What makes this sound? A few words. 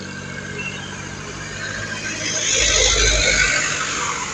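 bus engine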